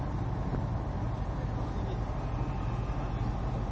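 Boat engine running steadily, a constant low drone with a noisy wash over it.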